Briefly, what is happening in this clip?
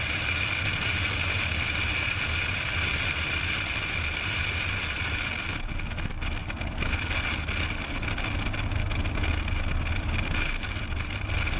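A 2008 Ford Mustang Bullitt's 4.6-litre V8 is running at track speed, with engine and road noise continuing steadily and loudly throughout.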